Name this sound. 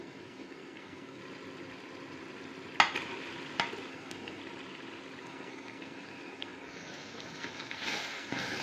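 frying food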